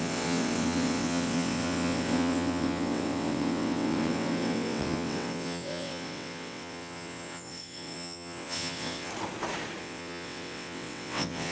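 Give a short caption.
Automated side-loading garbage truck working a pickup.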